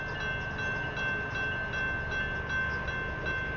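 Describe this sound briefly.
Horn of a GE ES44AC diesel locomotive on an approaching train, sounding two long blasts.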